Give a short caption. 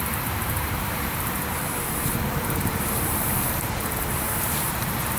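Insects chirring in a steady high-pitched hiss, over a low steady rumble.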